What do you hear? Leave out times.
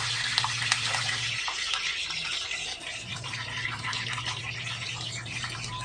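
Breaded chicken patties frying in a pan of hot oil: a steady crackling sizzle.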